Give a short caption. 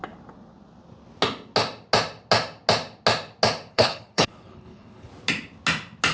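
Hammer blows on a chisel driving out the old front output shaft seal of a New Process 241C transfer case: a few lighter taps.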